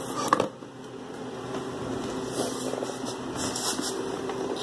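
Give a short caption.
A steady electrical hum, with a few knocks and rustles of cables and equipment being handled.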